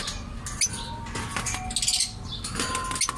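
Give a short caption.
Caged lovebirds chirping: short, high-pitched calls, several of them sharp and loud, coming at irregular intervals.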